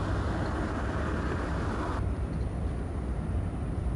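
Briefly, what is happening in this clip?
Steady low rumble of passing patrol vessels under way.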